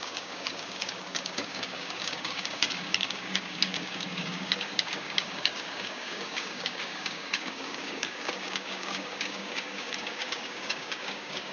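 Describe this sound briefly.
Model railway train running: the small electric motor of an OO-gauge Bachmann SECR C class locomotive whirring steadily as the wheels of the locomotive and its coaches click irregularly over rail joints and pointwork.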